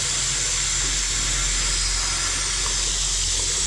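Bathroom sink tap running in a steady stream, the water splashing over a hand and into the basin.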